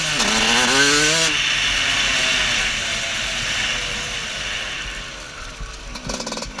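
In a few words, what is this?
dirt bike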